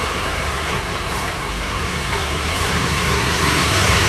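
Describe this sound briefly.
Hands scooping loose soil and dropping it into a plastic tub, the soil crumbling as it falls.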